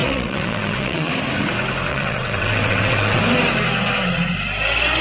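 Mitsubishi Colt Diesel truck's diesel engine revving under load as the truck pushes through deep mud ruts, its pitch rising and falling several times.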